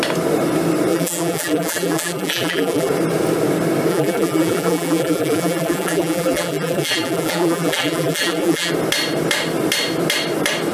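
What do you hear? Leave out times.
Hand hammer striking a glowing railroad spike of 1080 high-carbon steel on an anvil, forging out a knife blade.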